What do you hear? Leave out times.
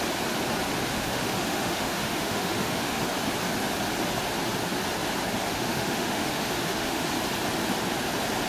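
Steady rushing of a fast mountain stream tumbling over rocks and small drops.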